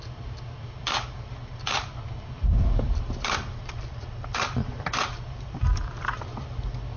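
DSLR camera shutter firing about six separate single shots, each a sharp mechanical click, with a couple of low thumps in between.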